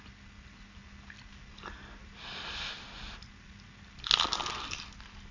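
A bite into a crisp deep-fried chicken empanada: the fried pastry crackles sharply about three and a half seconds in for under a second. A softer, shorter crisp rustle comes a second or so before it.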